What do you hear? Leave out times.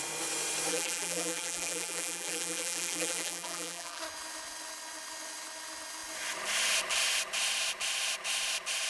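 Belt grinder running, grinding the rusty steel head of an old ball peen hammer against the belt.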